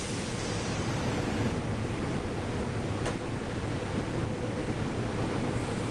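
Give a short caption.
SEPTA Regional Rail electric multiple-unit train standing at an underground platform, its equipment giving a steady hum and drone, with several short bursts of air hiss and a single sharp click.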